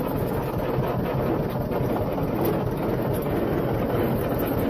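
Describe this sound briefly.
Tractor engine running steadily while driving.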